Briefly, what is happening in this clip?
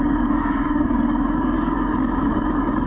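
Kubota L3200 tractor's three-cylinder diesel engine running steadily, loud and close, as the tractor drives with logs on its front loader.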